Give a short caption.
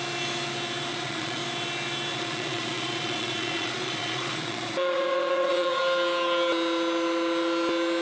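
Woodworking machines running in a series of short edited clips: a table saw cutting frame stock and a benchtop thickness planer taking a board.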